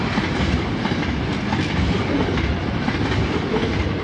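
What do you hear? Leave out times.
Long diesel-hauled intermodal freight train rolling past at speed: a loud, steady rumble of steel wheels on rail, with a continual clickety-clack as wagon wheels cross rail joints. The last locomotives give way to container and flat wagons.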